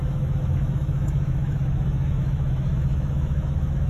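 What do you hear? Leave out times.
Engine and road noise heard from inside a moving vehicle's cabin on a wet highway.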